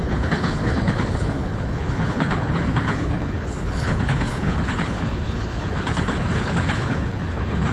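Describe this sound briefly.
Freight train of autorack cars rolling past close by: a steady low rumble with steel wheels clacking over the track in a repeating rhythm.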